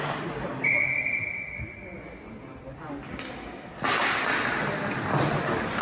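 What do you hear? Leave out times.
Ice hockey game in an indoor rink.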